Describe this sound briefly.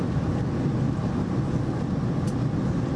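Steady engine and airflow noise inside the passenger cabin of an Airbus A300B4-600 in flight, heard from a window seat over the wing.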